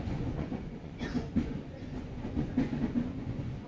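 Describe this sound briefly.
Moving train heard from inside a passenger car.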